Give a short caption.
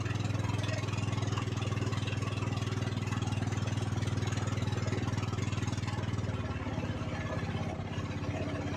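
Small engine running steadily under way, with a quick even firing beat.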